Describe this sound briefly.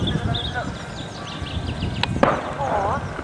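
A horse working under saddle on grass.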